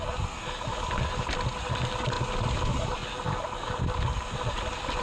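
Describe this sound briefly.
Mountain bike climbing a rocky trail, heard from a camera on the bike: gusty low rumble of wind buffeting the microphone, with scattered clicks and rattles of the bike over rock.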